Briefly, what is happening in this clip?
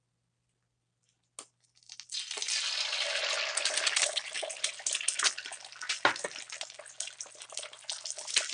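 Eggs frying on a hot grill plate.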